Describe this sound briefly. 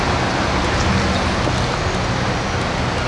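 Steady outdoor ambience: a low rumble under a constant hiss.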